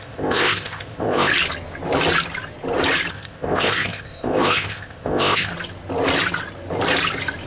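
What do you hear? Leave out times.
Mueller Energy 8 kg top-load washing machine agitating a small load of white clothes in a low water level.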